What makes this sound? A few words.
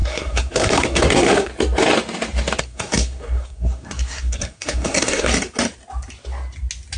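box cutter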